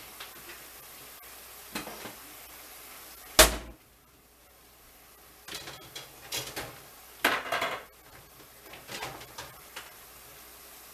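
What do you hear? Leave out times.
Off-screen kitchen clatter of pots, pans and dishes being knocked and set down.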